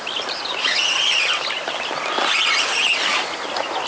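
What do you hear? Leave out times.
Birds singing in a dawn chorus, a spread of short chirps and whistles.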